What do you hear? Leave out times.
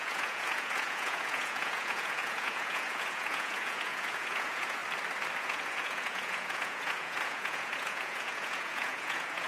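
An audience applauding steadily, many hands clapping together, at the close of a piece played by a concert band and choir.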